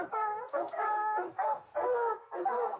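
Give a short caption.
A pack of bear hounds baying, howling and barking at once, many voices overlapping without a break, as they bay at the foot of a tree with a bear up it.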